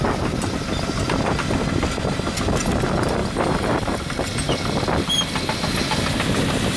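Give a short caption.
Caterpillar 325D tracked excavator driving over loose soil to compact it: its diesel engine runs under a dense clatter of steel crawler tracks, with many irregular clanks throughout.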